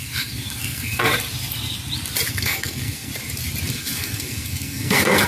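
Stainless steel bowls knocking against the metal pot and tray as they are lifted out of hot water: two brief clinks, about a second in and near the end, over a faint background.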